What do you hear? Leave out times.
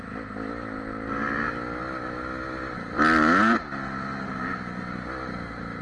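Dirt bike engine running under way, its pitch rising and falling as the throttle is worked over rough trail. A short, loud burst of noise cuts in late on.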